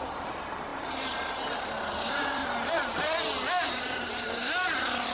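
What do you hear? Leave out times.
Arrma Kraton 8S electric RC monster truck driving on a dirt track: its brushless motor and drivetrain whine, rising and falling in pitch with the throttle.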